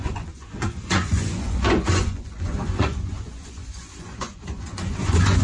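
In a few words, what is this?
panel handling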